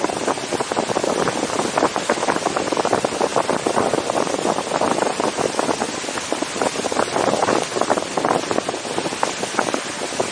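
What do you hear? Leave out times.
Steady rush of wind and tyre noise from a car driving on a slushy, snow-covered road, picked up by a camera mounted outside above the car's roof. Dense crackling, rattling clicks run through it.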